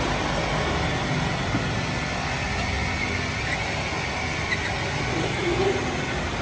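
Makita 40Vmax VC010G cordless upright vacuum cleaner running steadily, a level rushing of drawn air while its floor head is worked over a concrete floor.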